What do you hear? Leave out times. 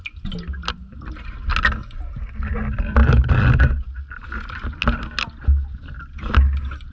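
Diver's breathing heard underwater on a closed-circuit rebreather.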